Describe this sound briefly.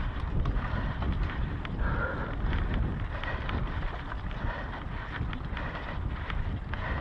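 Mountain bike riding fast over dirt singletrack: wind buffeting the action camera's microphone over tyre noise.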